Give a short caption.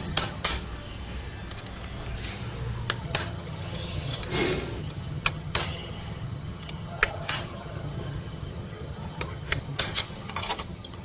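Light, irregular metallic taps of a hammer on a steel rod set against the bearing inside a top-load washing machine's aluminium drum flange, driving the worn bearing out of its bore.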